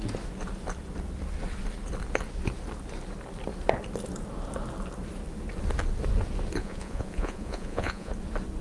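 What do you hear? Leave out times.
Close-miked chewing and biting of poutine (French fries, cheese curds and gravy), with many small sharp mouth clicks throughout.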